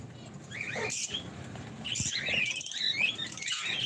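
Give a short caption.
A flock of caged lovebirds chirping and chattering in quick runs of short, high-pitched calls, with occasional wing flaps.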